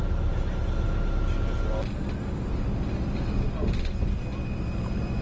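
Shuttle bus running, heard from inside the passenger cabin: a steady low rumble of engine and road, with a faint high whine that shifts to a higher pitch about one and a half seconds in.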